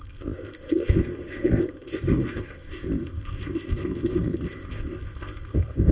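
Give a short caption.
Muffled underwater water noise picked up by a camera held below the surface while a snorkeler swims: a steady low rumble with many small knocks and clicks throughout.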